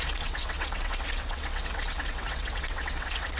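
Chopped vegetables frying in oil in a hot pan: a steady, fine sizzling crackle, with a low hum underneath.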